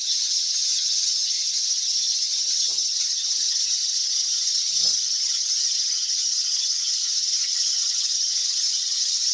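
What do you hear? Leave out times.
Cubes of salted fish (jambal roti) sizzling steadily in hot oil in a wok.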